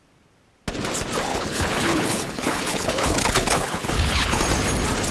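Battle gunfire from a war drama's soundtrack: after about a second of quiet, many guns open fire at once in a loud, dense, continuous volley, with deep booms mixed in past the middle.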